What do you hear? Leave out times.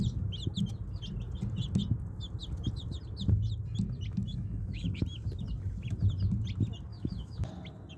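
A group of ducklings peeping continually in short high calls while they peck at a cooked potato, over low knocks and scuffling of bills and feet in the grit close to the microphone.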